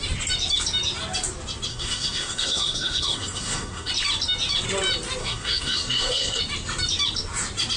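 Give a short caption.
Pet budgerigars warbling and chattering in quick runs of high chirpy notes, with scattered sharp clicks and brief wing flutters.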